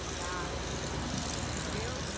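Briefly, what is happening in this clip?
Farm tractor engine running steadily under load as it pulls a weight-transfer sled at low speed, with people talking over it.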